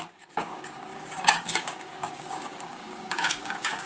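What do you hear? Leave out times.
Small wooden mallet tapping rapidly on laser-cut plywood box panels, knocking the finger joints home. Quick runs of light, sharp knocks with short pauses between them.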